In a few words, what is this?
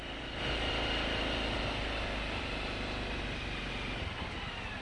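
motorbike engine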